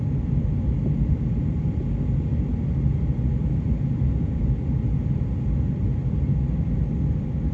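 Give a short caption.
Steady low cabin roar of an Airbus A320-232 descending to land, heard from a seat over the wing.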